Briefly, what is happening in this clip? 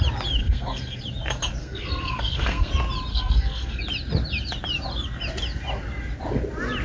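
Many small birds chirping together in a dense, continuous chatter of short, quick high chirps, with a few lower calls mixed in and a low rumble underneath.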